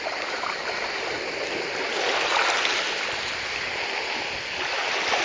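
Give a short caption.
Small waves lapping on a pebble beach, water washing in and out over the stones.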